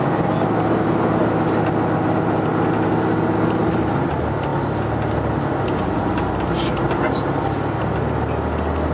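Volvo D13 inline-six diesel engine of a Prevost X345 coach, heard from inside the passenger cabin while the coach is under way: a steady drone, its pitch shifting about halfway through.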